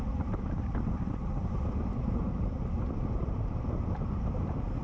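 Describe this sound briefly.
Wind buffeting the microphone of an action camera on a bicycle riding at race speed: a loud, steady, low rumble with road noise underneath.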